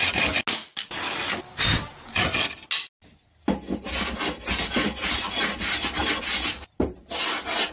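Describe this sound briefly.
Hand plane cutting a fir board: a run of short separate strokes.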